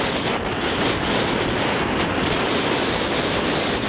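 Surf breaking and washing up a beach, mixed with wind buffeting the microphone: a steady rush of noise with a low rumble.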